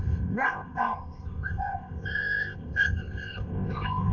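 Setter dog whimpering and whining in a string of short, high cries that rise and fall in pitch: a dog in pain while being given an injection under the skin.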